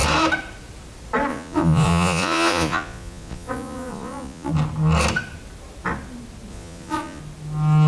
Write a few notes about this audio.
no cricket at that day ... strong wind outside, exercising creaking with wooden doors inside